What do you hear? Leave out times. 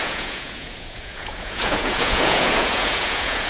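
Small sea waves washing onto a beach.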